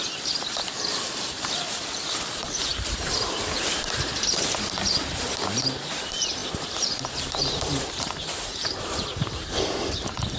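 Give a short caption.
Footsteps swishing and rustling through tall grass, with birds chirping here and there and faint voices now and then.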